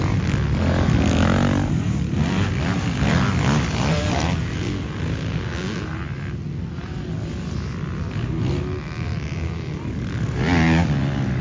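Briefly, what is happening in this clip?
Several motocross dirt bike engines revving up and dropping off as the bikes ride through a rutted practice track, their pitch rising and falling over and over.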